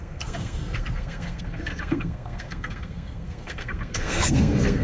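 Steady low rumble of a fishing boat at sea, with a louder rush of noise from about four seconds in.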